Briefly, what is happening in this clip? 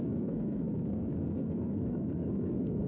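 City bus engine and road noise heard from inside the passenger cabin: a loud, steady low drone with a constant hum.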